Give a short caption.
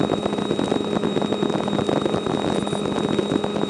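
Steady cabin noise of a small helicopter in cruising flight: an even engine and rotor drone with a thin high whine over it.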